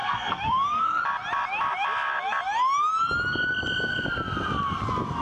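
Emergency vehicle sirens wailing, switching to a fast yelp for a second or so about a second in, then back to a long rising and slowly falling wail, over street noise.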